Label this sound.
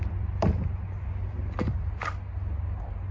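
hatchet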